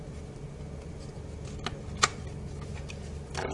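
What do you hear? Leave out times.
A small cardboard manual folder being handled and opened by hand.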